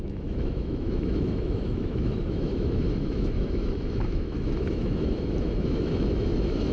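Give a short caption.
Wind buffeting an action camera's microphone while a mountain bike rides fast down a gravel trail, mixed with the rumble of tyres on loose dirt.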